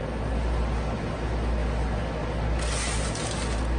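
Steady low room hum, with a brief dry rustle about three seconds in from the plastic baggie of crushed Ritz crackers as the crumbs are sprinkled over the fish.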